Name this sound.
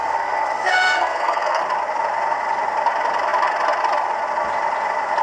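model train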